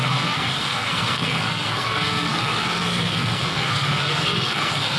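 Garlic-ginger paste sizzling steadily in hot oil in a kadai as it is sautéed, with a faint low hum underneath.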